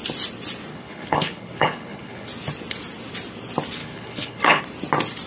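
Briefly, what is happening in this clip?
Wooden rolling pin working bread dough on a silicone mat: scattered sharp knocks as the pin is set down or bumps the table, a dozen or so irregularly spaced, with soft rustling in between.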